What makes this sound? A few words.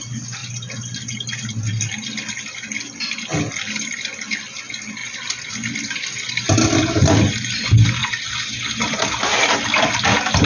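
running water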